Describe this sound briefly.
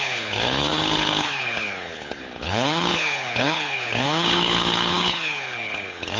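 Two-stroke chainsaw cutting branches off a felled conifer.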